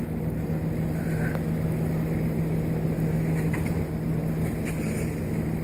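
A steady low hum, with a few faint soft taps and rustles of the cat and ferret tussling on the floor.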